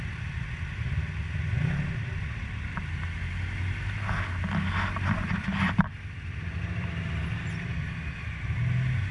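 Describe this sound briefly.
Side-by-side UTV engine running at low speed, a steady low drone heard from inside the cab, with occasional knocks and rattles.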